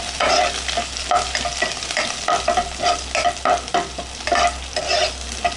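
Sliced onion and whole spices sizzling in hot ghee in a nonstick pot, stirred with a spatula: quick, irregular scraping strokes of the spatula against the pan over a steady sizzle.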